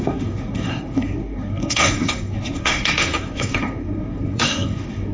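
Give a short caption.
Metal fork clinking and scraping against glass plates.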